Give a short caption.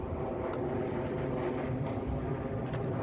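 Small dirt-bike engine, a steady drone with no clear change in pitch.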